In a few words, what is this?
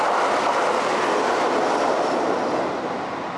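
train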